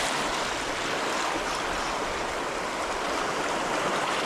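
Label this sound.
ocean waves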